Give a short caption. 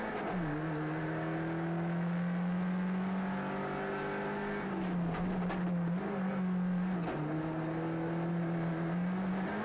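Race car engine heard from inside the cabin, driven hard up a hillclimb: the engine note climbs steadily and drops sharply at each gear change, over and over.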